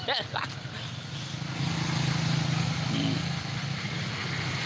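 A motor vehicle engine running nearby, a steady low drone that grows louder about two seconds in and then eases off a little.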